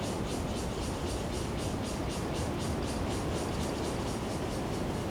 Donghe Township, Taitung County - In the woods
In the woods, Cicadas sound, Sound of the waves, Very hot weather
Zoom H2n MS+ XY